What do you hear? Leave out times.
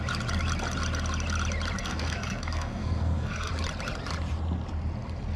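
Spinning reel cranked hard in spurts while fighting a hooked fish, its gears whirring and clicking with each run of turns, over a steady low hum.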